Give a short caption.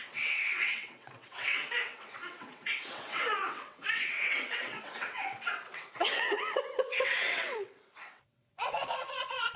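A baby laughing in short repeated bursts.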